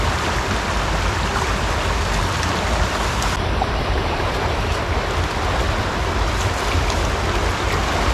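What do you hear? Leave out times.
Steady rush of a flowing river, an even wash of water noise with a low rumble beneath it.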